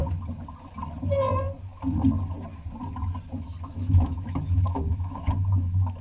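Wind buffeting a bow-mounted action camera's microphone and water washing along a sailing yacht's hull, with crew voices calling out now and then, one short call about one and a half seconds in.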